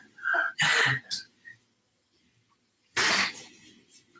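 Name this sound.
camera shutter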